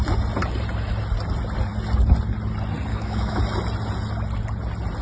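A boat motor running steadily, a low even hum.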